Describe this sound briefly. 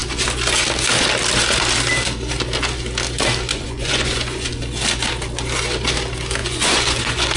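Crinkling and rustling of a bouquet's plastic wrapping as it is pulled off and handled.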